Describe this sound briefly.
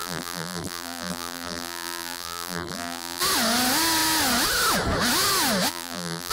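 FPV quadcopter's brushless motors whining loudly, the pitch wavering up and down constantly as throttle changes, on a quad flying with an unstable PID tune. The whine drops away briefly a few times.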